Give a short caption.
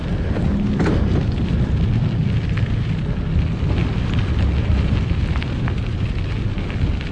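Wind buffeting the microphone, a steady low rumble, with scattered crackles and ticks over it.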